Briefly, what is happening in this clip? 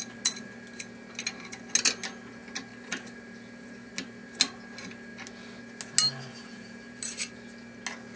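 Scattered small metallic clicks and clinks of an adjustable wrench and thin cone wrenches handled against a bicycle front hub's axle locknut, over a steady low hum.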